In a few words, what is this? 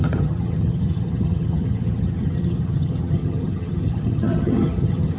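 microwave oven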